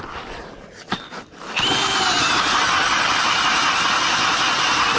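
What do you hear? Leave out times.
Cordless drill spinning an ice auger through lake ice.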